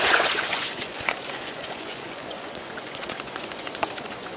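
A small dog splashing through shallow lake water with a stick in its mouth, the splashing dying away about half a second in as it comes out onto the shore, leaving only faint scattered ticks.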